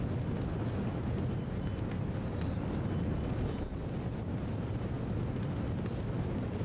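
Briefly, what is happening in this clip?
Wind buffeting the camcorder microphone on an open ship deck: a steady, low rumbling rush.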